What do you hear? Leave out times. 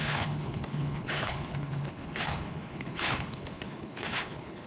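Irregular sharp clicks and knocks of wall plug sockets being screwed to a panel and their parts fitted.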